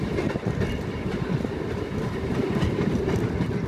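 Train rolling along the rails: a steady low rumble with irregular wheel clicks over the track.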